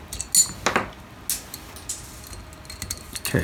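Small metal clicks and clinks of pistol slide parts being handled and pressed into place during striker assembly. One sharp metallic click with a brief ring comes under half a second in, followed by a few lighter taps.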